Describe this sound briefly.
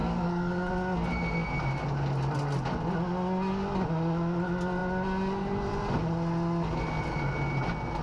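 Rally car engine heard from inside the cockpit, driven hard: the pitch climbs steeply through each gear and drops at every shift and braking, over and over. A few short high chirps cut in now and then.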